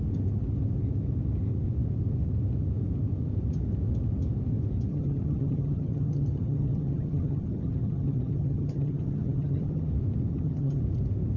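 Steady low drone of an ATR twin-turboprop airliner's engines and propellers, heard inside the passenger cabin as it climbs out after takeoff.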